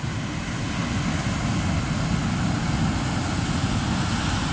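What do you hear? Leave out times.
Ocean surf breaking and washing over shoreline rocks, mixed with wind buffeting the microphone.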